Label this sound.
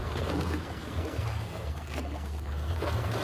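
waves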